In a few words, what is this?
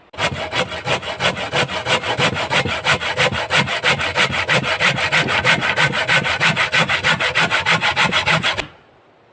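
hand saw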